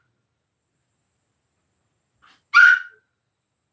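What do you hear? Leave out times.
Kitten meowing: five short, high-pitched meows, the first two close together.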